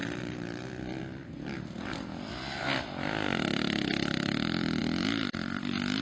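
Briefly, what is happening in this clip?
Motocross dirt bike engines revving hard as the bikes race past, the pitch climbing and dropping with throttle and gear changes.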